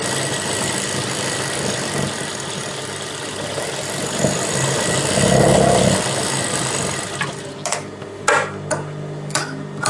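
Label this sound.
sewing machine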